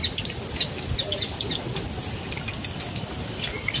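Insects buzzing steadily in a high, even drone, with scattered short bird chirps, a couple of them near the end.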